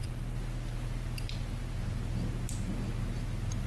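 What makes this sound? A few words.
screwdriver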